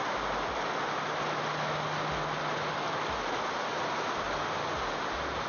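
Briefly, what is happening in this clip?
Ocean surf breaking and washing up a shallow beach: a steady rushing wash that swells and eases with the waves, with irregular low thumps underneath.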